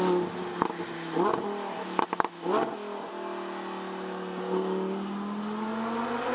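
Lamborghini Huracán Performante Spyder's naturally aspirated V10 running, with a couple of short rev blips and sharp pops about two seconds in. It then holds a steady note whose pitch rises slowly.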